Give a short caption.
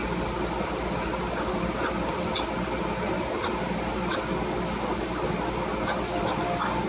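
Fine-tip ink pen scratching faintly on paper while inking over pencil lines, with scattered small ticks of the tip. A low steady hum runs underneath.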